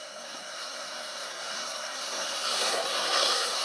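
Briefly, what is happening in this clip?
WINDA P3212 'Eruption', a 1.4G consumer fountain firework, spraying sparks with a steady rushing hiss that surges and fades several times as the fountain grows taller and dies back.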